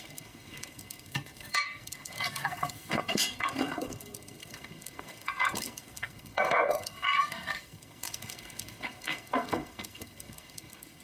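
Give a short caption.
Scattered clanks and clinks of a cast-iron Dutch oven and a metal pie tin being handled, with a wood fire crackling in the hearth.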